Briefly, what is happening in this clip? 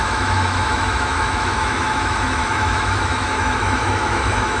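Steady machine noise: a continuous rushing whir with a constant high whine over a low rumble.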